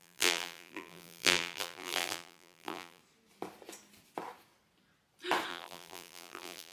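A small kraft cardboard gift box being opened by hand: a string of short scraping and rustling noises as the lid and flaps are pried loose, the loudest about one and a half seconds in and again about five and a half seconds in.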